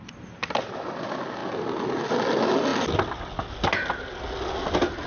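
Skateboard wheels rolling on pavement, growing louder as the skater approaches, then a sharp pop about two and a half seconds in and several hard clacks of the board striking a metal handrail and landing.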